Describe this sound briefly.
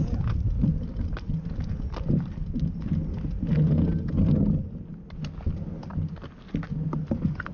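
Footsteps crunching on loose rock and gravel, with the rattle and knock of mountain bikes being pushed uphill over stony ground: a continuous run of irregular clatter.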